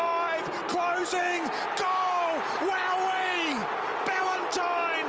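A person's voice in short phrases, the pitch rising and falling, loud throughout.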